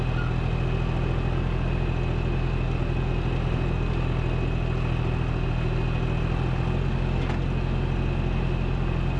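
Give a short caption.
Tractor engine running at a steady speed while pulling a land roller, with a steady high whine above the engine note.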